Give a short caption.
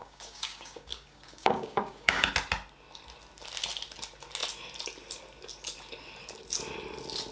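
Hard-boiled eggs being cracked and peeled by hand: irregular crackling and small clicks of eggshell, with chewing.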